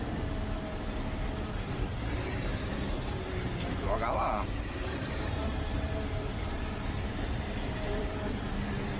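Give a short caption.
Caterpillar 120K motor grader's diesel engine running under load, heard from inside the cab, its pitch rising and falling slowly as the revs change.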